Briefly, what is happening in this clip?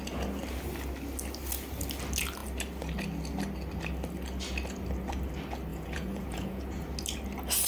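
Close-miked eating of instant noodles in black bean sauce: chewing, wet mouth clicks and a few louder slurps of the noodle strands.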